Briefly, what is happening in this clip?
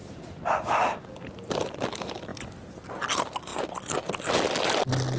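A person chewing potato chips loudly with the mouth open.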